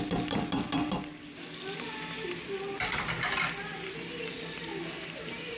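A metal colander knocked rapidly against the rim of a stainless steel pot, about eight sharp metallic taps, shaking boiled red potato chunks out into the pot. A second, shorter clatter of metal on metal comes about two and a half seconds in.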